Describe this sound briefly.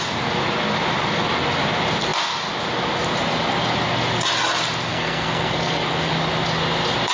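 Metal kitchen tongs clacking against a ceramic plate and a metal sheet pan as chicken pieces are picked up and stacked.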